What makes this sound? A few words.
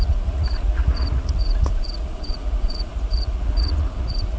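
insect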